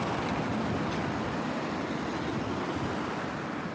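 Street traffic: a small car driving past close by, its engine and tyre noise fading gently as it moves away.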